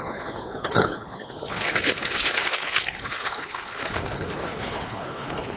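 Plastic instant-noodle packet being torn open and crinkled, with a sharp click about half a second in and crackly rustling after, over a steady hiss.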